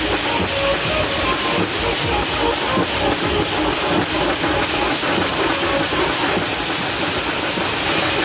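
Teenmaar band drums playing a fast, even beat, so loud and dense that they come across as a steady hiss-like wall of noise.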